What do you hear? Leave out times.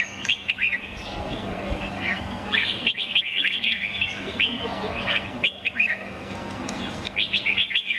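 Caged red-whiskered bulbul singing: quick, bright chirping phrases, repeated one after another with only short breaks, over a faint steady low hum.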